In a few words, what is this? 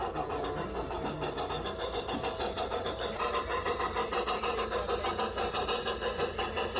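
model steam locomotive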